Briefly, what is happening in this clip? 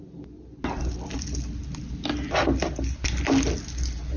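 Wooden chopsticks tossing sauce-coated noodles in a ceramic bowl: wet squishing with a run of clicks and clinks of the chopsticks against the bowl.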